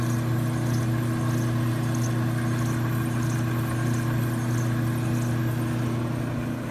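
AMMCO brake lathe running steadily at its slowest spindle speed, turning a large brake rotor: an even motor and spindle hum with a faint tick repeating about every two-thirds of a second.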